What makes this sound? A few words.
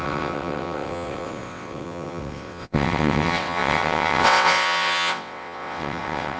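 dump truck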